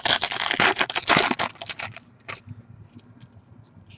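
Foil wrapper of a Panini Prizm basketball card pack being torn open and crinkled, with two loud rips less than a second apart. After that it goes quiet apart from a few faint clicks as the cards come out.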